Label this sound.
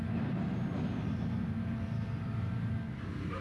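machinery hum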